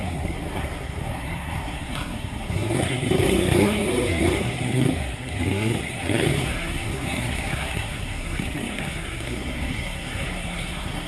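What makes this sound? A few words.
ATV engine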